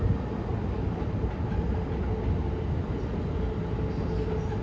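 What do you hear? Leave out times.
A ten-car E231 series 1000 electric commuter train pulling out and rolling past at low speed: a steady rumble of wheels on rail with a constant hum over it, and a few scattered clicks of wheels over rail joints.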